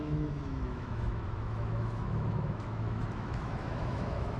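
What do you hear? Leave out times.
Road traffic.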